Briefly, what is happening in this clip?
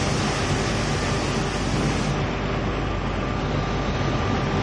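Steady, loud running noise of powder-coating booth machinery, with a faint steady hum in it, broken by three short hisses.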